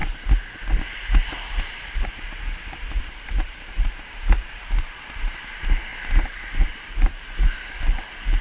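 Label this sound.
thumps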